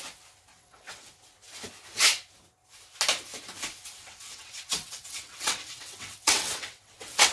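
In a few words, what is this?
packaging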